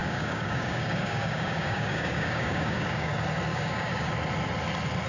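Yanmar AW1000V rice combine harvester running steadily while cutting ripe rice, its engine and threshing machinery making an even drone.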